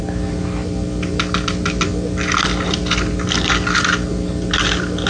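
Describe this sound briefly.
Plastic toy train engine and tender being handled and pushed about on carpet.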